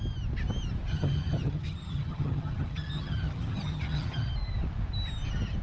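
A flock of gulls calling, with many short, arched squawks, several a second, over a steady low rumble of wind on the microphone and surf.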